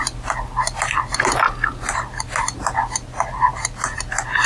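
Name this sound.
stylus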